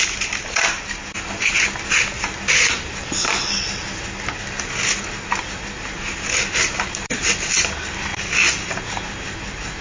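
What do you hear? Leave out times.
Skin being scraped off an elephant foot yam with a small metal hand scraper: irregular short scraping strokes, a few of them louder.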